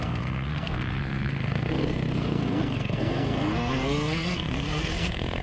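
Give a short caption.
Yamaha YZ125's two-stroke single-cylinder engine, heard from on board, revving up and dropping back again and again as the rider accelerates, shifts and rolls off around the dirt track.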